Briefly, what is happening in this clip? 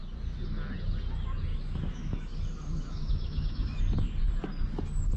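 Small birds chirping and singing over a low, steady background rumble.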